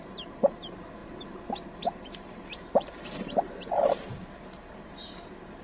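A broody hen clucking in short low notes while her newly hatched chicks peep in quick, high, falling cheeps. Both die away about four seconds in.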